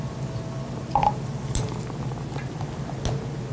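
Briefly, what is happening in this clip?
Glass lab ware knocking and clinking on a benchtop as a graduated cylinder and Erlenmeyer flasks are handled and set down. Scattered sharp taps.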